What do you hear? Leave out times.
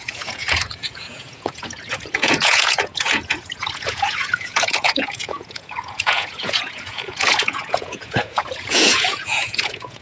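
Water splashing and sloshing in short, irregular bursts.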